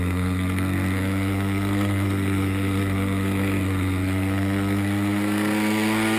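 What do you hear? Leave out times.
Briggs & Stratton World Formula single-cylinder four-stroke kart engine at racing speed.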